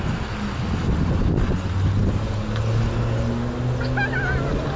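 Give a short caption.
A low, steady engine hum from a nearby vehicle over a low rumble of wind on the microphone.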